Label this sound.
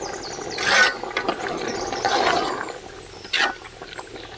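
boiling pot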